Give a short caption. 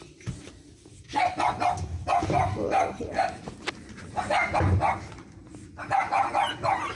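Pug puppies play-barking and yapping in quick runs of short barks, with several runs broken by short pauses while they chase and wrestle.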